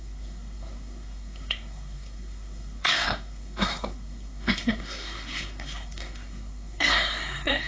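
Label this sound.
cough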